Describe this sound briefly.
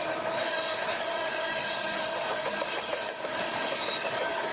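Empty coal hopper cars of a long freight train rolling past, their wheels squealing in steady high ringing tones over the continuous rumble of the train.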